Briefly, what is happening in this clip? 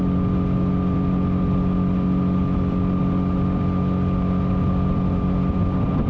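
Outboard motor of a small fishing boat running at steady speed under way, with wind buffeting the microphone.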